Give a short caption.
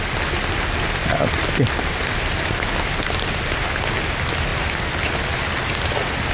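Light rain pattering outdoors: a steady hiss with scattered small drop ticks.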